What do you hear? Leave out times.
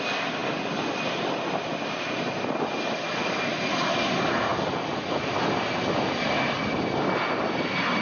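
Airbus A319 jet engines spooling up to takeoff thrust.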